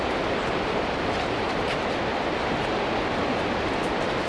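Steady rushing roar of a river in full flood, an even wash of water noise that does not change.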